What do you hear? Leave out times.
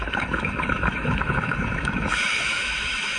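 Scuba diver's regulator breathing, heard underwater.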